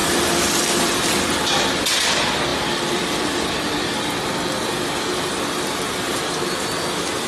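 Industrial waste shredding line running steadily: a constant rush of machine noise with a low steady hum, as shredded cardboard and mixed waste tumble off the discharge conveyor. A short, sharp burst of noise about two seconds in is the loudest moment.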